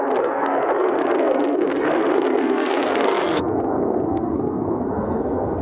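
Loud, steady jet noise from an F-35 Lightning II's single turbofan engine as the jet takes off and climbs away. About three and a half seconds in, the higher part of the sound cuts out suddenly.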